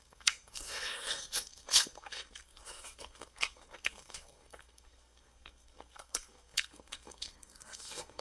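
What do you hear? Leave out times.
Close-up eating sounds: chewing and biting into chicken.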